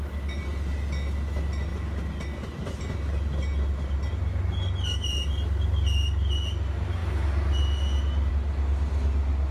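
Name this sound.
commuter train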